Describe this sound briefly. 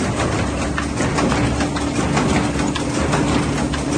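KAS Mailmaster 465HS envelope inserter running: a steady mechanical clatter of its feed stations and rollers, with rapid ticking as inserts and envelopes pass through.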